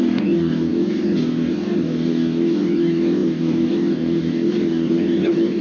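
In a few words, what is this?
motorcycle exhaust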